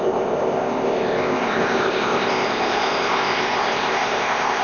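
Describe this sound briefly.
Class 150 Sprinter diesel multiple unit approaching.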